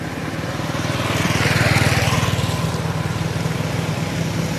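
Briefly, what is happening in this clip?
Motor vehicle engines passing by, two in turn.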